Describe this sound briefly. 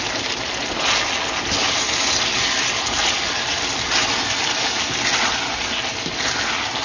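Food frying in a pan: a steady sizzle with frequent sharp pops and crackles.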